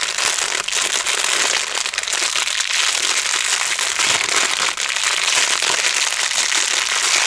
Sound effects > Objects / House appliances
OBJPack Cellophane2
Handling and crushing cellophane food packaging by hand in a small office.